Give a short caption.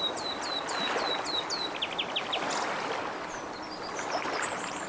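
Ocean waves washing ashore.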